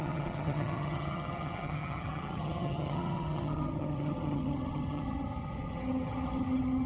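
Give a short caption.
BMW S1000RR inline-four engine heard onboard at track speed over constant wind rush.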